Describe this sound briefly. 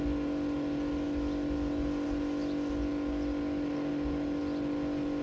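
Electric pressure washer starting abruptly and running with a steady motor-and-pump hum, jet-washing green algae slime out of the inside of a plastic IBC water tank, with an irregular low rumble under the hum.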